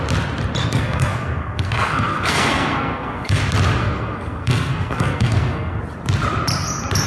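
Basketball bouncing on a hardwood gym floor: irregular sharp thuds, each ringing on in the echo of the gym, with a few short high squeaks near the end.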